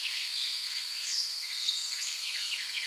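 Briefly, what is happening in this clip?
Many birds chirping, in quick short calls, over a steady high-pitched insect buzz.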